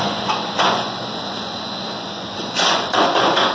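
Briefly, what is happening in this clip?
Chain link fence machine's motor running.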